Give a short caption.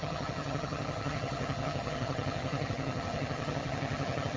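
Kamco 12 hp power tiller's single-cylinder diesel engine running steadily under load as the tiller works through wet paddy mud.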